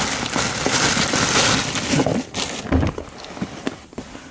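Clear plastic wrapping crinkling as it is pulled off a cardboard phone box, with one sharp knock just before three seconds in, after which the handling is much quieter.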